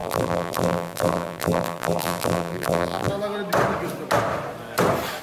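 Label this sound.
cleaver chopping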